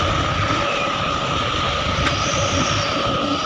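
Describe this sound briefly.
Diesel engines of heavy mining machinery, excavators and a dump truck, running steadily: a continuous low rumble with a steady high whine over it.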